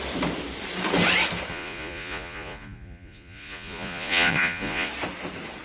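Old floor creaking underfoot as someone walks: short squeaky creaks about a second in and again at about four and a half seconds.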